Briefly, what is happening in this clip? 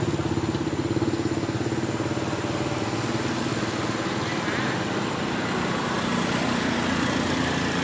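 An engine running steadily nearby, its low hum dropping in pitch for a while and rising again with a swell in loudness late on, over a thin steady high tone.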